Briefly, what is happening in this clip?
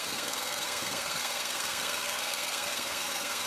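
Motor Sich walk-behind tractor's engine running steadily under load as it pulls a PN-1 single-furrow plough through the soil.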